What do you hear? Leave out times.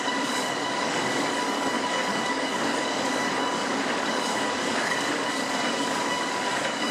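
Lumber planer infeed system running 1x4 southern yellow pine: a chain transfer deck and two pineapple feed rolls carry the boards in. It makes a steady mechanical rattle with scattered clicks over a constant whine.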